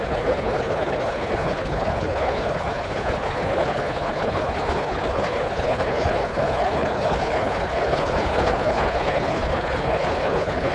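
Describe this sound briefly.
A steady rush of wind and road noise from a Honda CB150R motorcycle on the move.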